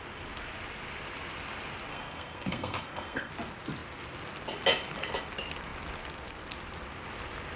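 Steady hiss of rain, with a few light clinks and taps of eating utensils on a plate and pan, the sharpest clink about five seconds in and another just after.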